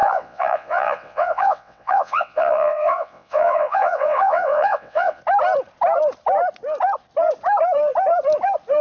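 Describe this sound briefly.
Beagles giving voice on a rabbit track.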